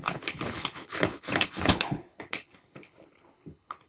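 Large plastic dog-food bag crinkling and crackling as it is handled, a dense run of quick crackles that thins to a few scattered clicks after about two seconds.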